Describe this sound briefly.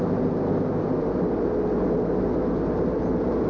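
Optare Solo single-deck diesel bus running on the road, heard from inside the saloon: a steady engine and drivetrain drone over tyre and road noise.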